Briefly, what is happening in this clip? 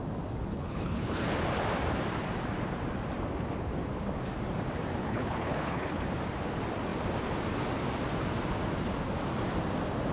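Heavy surf in a rough sea, with waves surging up and breaking several times, and wind buffeting the microphone.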